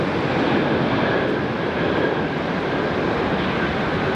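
Airbus A330 jet airliner touching down and rolling out on the runway: a steady, loud rush of jet engine noise, with a faint high whine running through it for a couple of seconds about a second in.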